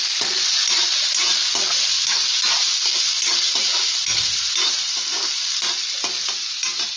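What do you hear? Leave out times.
Green peas frying with a steady sizzle in hot oil in a metal kadhai, while a metal spatula scrapes and clinks against the pan as they are stirred.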